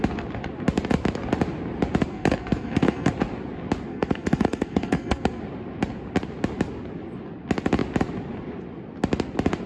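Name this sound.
fireworks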